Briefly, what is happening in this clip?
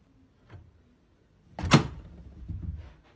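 Irregular knocks and thumps.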